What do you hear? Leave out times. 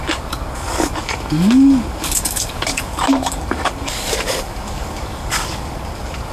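Someone eating soup from a small metal bowl: metal utensils clink and tap against the bowl in scattered light clicks.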